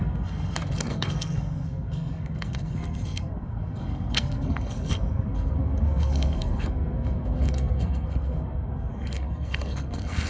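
Paper rustling and crackling as a stack of service records and registration papers is leafed through, with one sharp click about four and a half seconds in, over a low steady hum.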